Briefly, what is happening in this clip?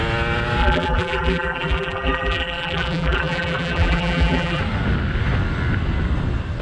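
Yamaha F1ZR's single-cylinder two-stroke engine pulling through the gears while ridden, its pitch climbing in repeated runs that drop back at each shift.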